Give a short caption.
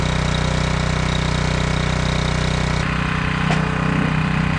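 Honda-powered portable generator's small engine running on a freshly cleaned carburettor with the choke off.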